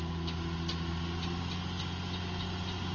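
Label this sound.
dump truck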